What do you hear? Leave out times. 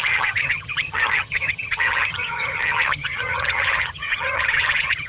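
Quail calls from a batair hunting-lure recording: short calls repeating rapidly and overlapping in a dense, unbroken run, over a faint steady hum.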